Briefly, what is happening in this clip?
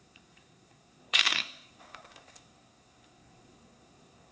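Small plastic parts of a Nendoroid figure being handled, clicked together and set down, with scattered sharp clicks and taps.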